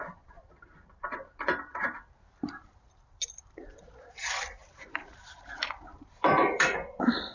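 Scattered light knocks, clinks and rubbing of hand tools and hands on the truck's metal grille as it is worked loose, with a louder cluster of sounds near the end.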